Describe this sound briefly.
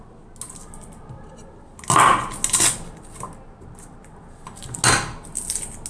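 Garlic cloves being peeled by hand at a kitchen counter: faint rustling and ticks of papery skin, broken by about five sharp knocks and clinks of cloves and peel against a plate and cutting board.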